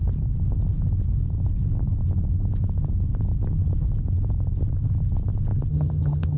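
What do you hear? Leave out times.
A car driving on a gravel road, heard from inside the cabin: a steady, loud low rumble of tyres and running gear, with many small sharp clicks and ticks of loose stones.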